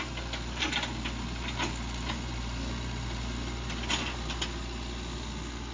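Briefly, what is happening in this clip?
SANY SY55C mini excavator's diesel engine running steadily as the machine works and tracks across muddy ground, with a few sharp metallic clicks now and then.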